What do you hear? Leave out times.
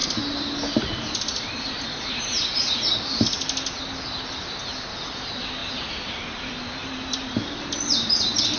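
Eastern crowned warbler (Phylloscopus coronatus) singing.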